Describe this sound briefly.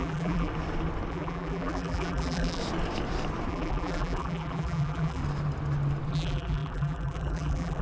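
BMX bike rolling over paved ground: steady noise of the tyres and wind on the chest-mounted camera's microphone, with scattered clicks and rattles from the bike.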